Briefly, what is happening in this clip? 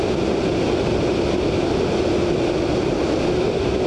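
VL Viima II biplane in cruise flight, heard from a wingtip-mounted camera: the steady drone of its Siemens-Halske Sh 14A seven-cylinder radial engine and propeller under the rush of slipstream wind.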